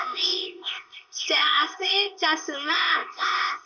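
A child's voice singing a Hindi alphabet chant, letter followed by word, in short gliding sung phrases with a brief pause about a second in.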